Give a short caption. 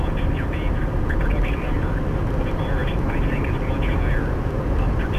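Steady road and engine noise of a car at highway speed, heard from inside the cabin through a dashcam microphone, with indistinct voices under it.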